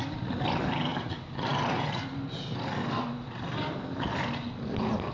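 Bulldogs growling in rough pulses as they tug at a rubber ball toy between them. About four and a half seconds in come three sharp knocks, louder than the growling.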